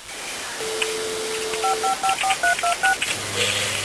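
Telephone dial tone, a steady two-note hum, followed by seven touch-tone (DTMF) digits dialed in quick succession. A low steady tone starts near the end.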